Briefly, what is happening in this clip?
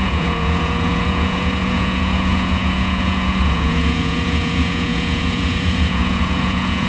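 Inboard sound of a Formule Renault 2.0 racing car's 2-litre four-cylinder engine running hard, its note stepping down in pitch several times as the sequential gearbox shifts, with steady wind rush over the cockpit.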